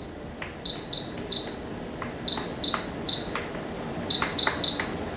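Instant Pot Ultra control dial being turned a step at a time, each step giving a short high beep from the cooker as the cook time counts up a minute. About ten beeps come in bursts of two or three, with faint clicks between them.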